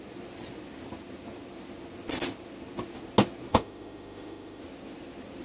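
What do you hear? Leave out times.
Computer mouse button clicks.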